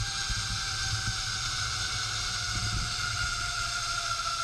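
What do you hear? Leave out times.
Zip-line trolley pulleys running along the steel cable with a steady multi-tone whine that slowly drifts in pitch, over wind rumble on the microphone.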